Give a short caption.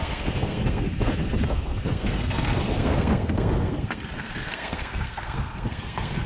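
Mountain bike descending a loose gravel trail: wind buffeting the microphone over the crunch of tyres on gravel and the bike rattling over small rocks.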